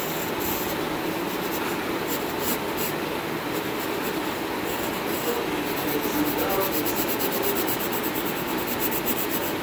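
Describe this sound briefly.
Graphite pencil scratching across paper, shading in quick repeated strokes.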